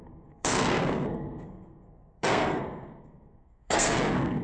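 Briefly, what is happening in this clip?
Gunshots on an indoor range.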